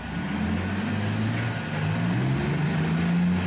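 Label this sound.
truck engine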